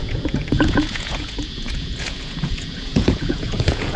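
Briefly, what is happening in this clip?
Water sloshing against an inflatable stand-up paddleboard, with scattered knocks and bumps on the board as it is brought in to the shore.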